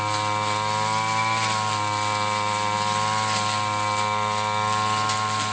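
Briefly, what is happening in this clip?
Backpack brush cutter's small engine running fast as its blade cuts through tall grass, its pitch rising and falling slightly over and over.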